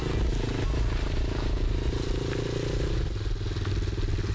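Honda CRF110 pit bike's small single-cylinder four-stroke engine running at low speed as the bike rolls along, dropping to a slower, more even beat about three seconds in as the throttle eases off.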